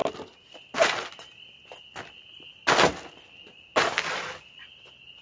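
Cardboard box being ripped apart and stamped flat on pavement: a handful of loud rips and stamps, a second or two apart. Behind them, a steady high chorus of spring peepers.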